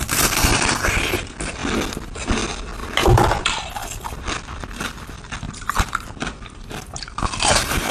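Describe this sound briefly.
Close-up crunching and chewing of frozen ice.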